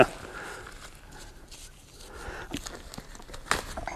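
A short laugh, then disposable gloves being peeled off greasy hands: soft crinkling and rustling, with a sharper click near the end.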